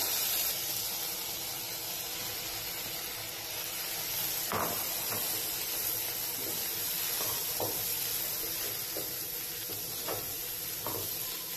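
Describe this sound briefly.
Onion and tomato masala sizzling in a kadai, stirred and scraped with a wooden spatula, with scattered short scrapes and taps of the spatula against the pan.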